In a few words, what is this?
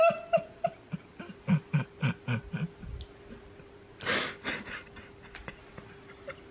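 laughter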